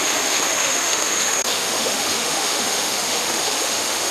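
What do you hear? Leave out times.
Steady rush of a fast-flowing, swollen stream.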